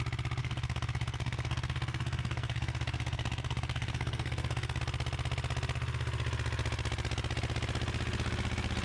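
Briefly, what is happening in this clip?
Ursus C-330's two-cylinder diesel engine running steadily under load as the tractor pulls a plough through the soil.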